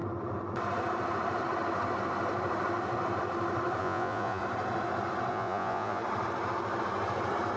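Electrolux EWT604S top-loading washing machine running its spin cycle: the drum whirs steadily under a constant motor hum. It is spinning properly again, with the not-spinning fault repaired. About a second in, the sound turns brighter and more hissy.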